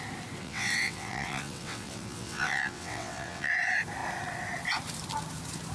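A German Shepherd barking in short, high barks while straining on its leash, about five of them, the loudest about four seconds in.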